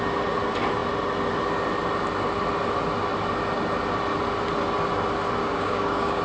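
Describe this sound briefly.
Mercedes-Benz Sprinter City minibus standing at a stop with its diesel engine idling: a steady hum with a constant whine over it.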